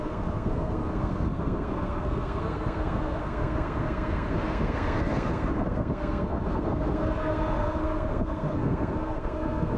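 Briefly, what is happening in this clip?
Riding noise on a Rad Power Bikes RadRunner electric bike.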